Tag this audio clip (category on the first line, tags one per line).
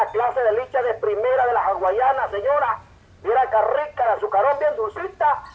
Speech > Solo speech
sonsonate
central
salvador
voice
field
recording
street
el
america
vendor